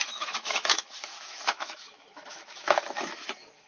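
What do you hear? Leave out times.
Hands handling the packaging of a GoPro protective housing: irregular crinkling and clicking of plastic and paper as the contents are pulled out, with a couple of short pauses.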